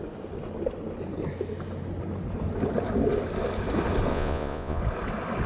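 Wind rumbling on the microphone over the rush of the sea washing against shore rocks, the wash swelling about two and a half seconds in.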